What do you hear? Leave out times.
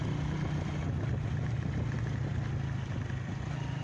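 A motor vehicle's engine running.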